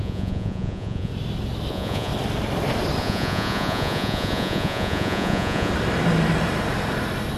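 Karcher Opti Wash 8000 automatic car wash spraying water over the car, heard from inside the cabin: a steady low rumble with a hiss of spray on the roof and rear glass that swells about two seconds in and eases off near the end.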